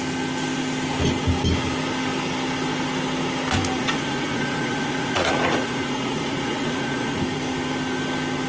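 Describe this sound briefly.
Steady hum of an electric blower running on a repair bench.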